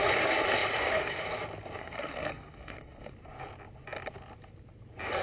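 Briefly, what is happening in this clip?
A board sliding over grass: rushing, scraping noise of the grass against the board that swells and fades.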